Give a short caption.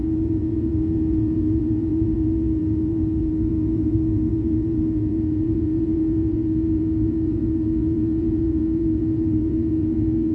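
Airliner's wing-mounted turbofan engines at climb power, heard from inside the cabin as the plane climbs out after takeoff: a loud, steady drone with a strong low hum over a rumble.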